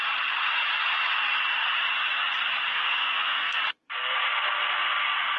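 Shortwave static and hiss from a HanRongDa HRD-747 portable receiver's speaker, with a thin steady whistle in it. About four seconds in the audio cuts out for a moment as the radio is retuned, and the hiss comes back with a faint station starting to come through.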